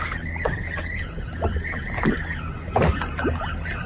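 Spinning reel being cranked to retrieve line, a steady whir, with a few short knocks.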